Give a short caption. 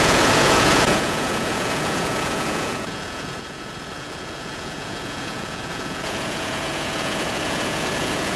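Steady engine and rotor noise inside a tour helicopter's cabin in flight.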